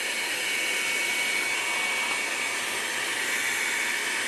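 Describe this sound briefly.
Handheld heat gun blowing hot air steadily over wet watercolour paper to dry the paint, a constant rush of air with a thin high whine from its motor.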